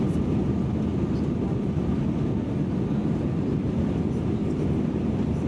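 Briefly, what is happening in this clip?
Airbus A319 jet engines and airflow heard inside the cabin during the climb.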